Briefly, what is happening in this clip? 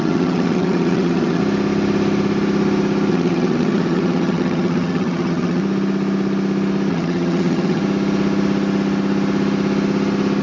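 Outrigger boat's engine running at a steady, unchanging pitch while under way.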